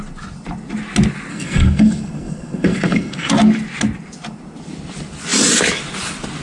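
A few scattered small clicks and knocks and one brief rustle, from wiring, connectors and tools being handled.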